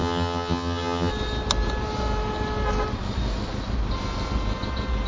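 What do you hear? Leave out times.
Benelli TRK 502X parallel-twin motorcycle engine idling steadily in stopped traffic. Car horns sound.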